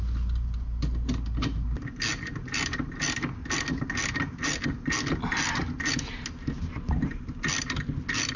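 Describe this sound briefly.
Ratchet wrench with a 10 mm socket clicking in repeated back-and-forth strokes as it tightens the nut on the steering cable bolt.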